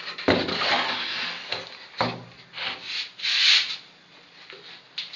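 A wooden tray filled with bran-and-feed bedding being slid into a wooden rack shelf: wood scraping and rubbing on wood in several pushes, the longest about a second in.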